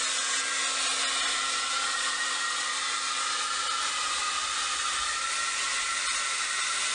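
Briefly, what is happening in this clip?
Handheld heat gun running steadily, blowing hot air over a wet epoxy-resin pour.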